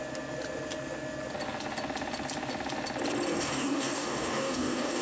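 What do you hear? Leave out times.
Small metal lathe humming steadily.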